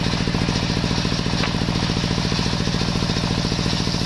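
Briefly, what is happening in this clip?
Large belt-driven table circular saw running continuously while ripping young coconut wood into beams, its drive humming steadily under the hiss of the blade cutting. The tone and loudness shift abruptly several times as boards are fed through.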